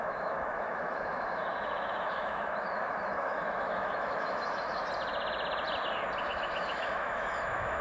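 An InterCity train hauled by an EP09 electric locomotive approaching at speed: a steady rushing noise that slowly grows louder, with a deeper rumble coming in near the end. Small birds trill several times over it, each in a quick run of repeated high notes.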